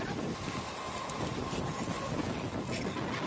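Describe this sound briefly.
Wind buffeting the Slingshot ride's onboard camera microphone as the capsule swings through the air, a dense rumbling rush.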